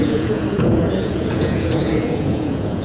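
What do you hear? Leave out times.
Electric RC touring cars running on the track, their brushless motors whining and gliding up and down in pitch as they accelerate and brake.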